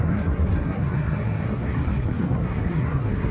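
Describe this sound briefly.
Steady rumble of sea breeze on the microphone over breaking surf on a beach.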